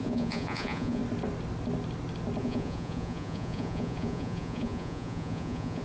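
Two faint clicks of a cartridge battery's button about half a second in, then faint rapid ticking and crackling as the vape cartridge heats in preheat mode.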